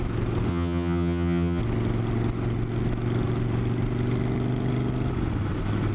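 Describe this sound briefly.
Cruiser motorcycle's twin-cylinder engine pulling away and accelerating, its pitch rising.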